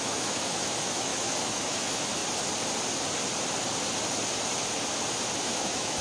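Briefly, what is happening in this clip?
Mountain waterfall pouring down and rushing over boulders into a rocky stream: a loud, steady rush of water.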